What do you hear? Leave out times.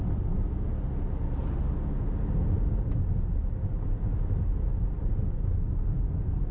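Car interior while driving through town: steady low engine and road rumble.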